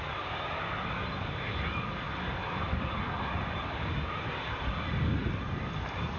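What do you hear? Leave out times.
HondaJet's two GE Honda HF120 turbofans whining steadily at taxi power as the jet approaches. The sound grows louder.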